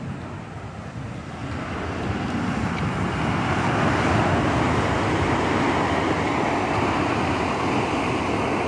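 Ocean surf and wind, a steady rushing noise that grows louder about one and a half seconds in.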